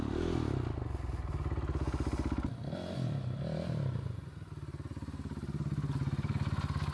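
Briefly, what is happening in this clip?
Supermoto motorcycle engine running hard during stunt riding, its revs rising, holding and falling.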